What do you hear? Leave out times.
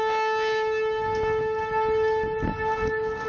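Outdoor tornado warning siren sounding a steady, held tone: the signal to take shelter. Irregular low gusts of wind noise run beneath it.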